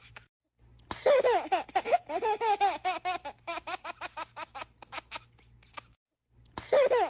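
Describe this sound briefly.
A baby laughing.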